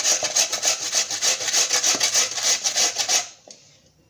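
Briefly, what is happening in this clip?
Raw potato being grated on the coarse side of a metal box grater.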